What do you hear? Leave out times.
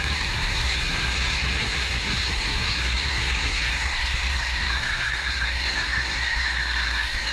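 Go-kart engine running steadily as the kart laps the track, heard from an onboard camera with a heavy, steady low rumble.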